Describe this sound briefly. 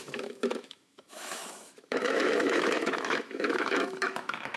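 A cardboard box of 10-in-1 dishwashing tablets being torn open and handled, with crackles and clicks.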